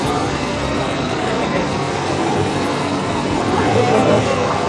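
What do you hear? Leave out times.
Steady outdoor street noise.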